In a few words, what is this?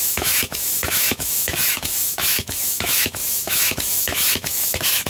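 inflatable toy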